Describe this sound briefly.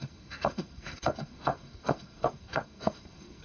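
Santoku knife slicing a yellow bell pepper into thin strips on a wooden cutting board.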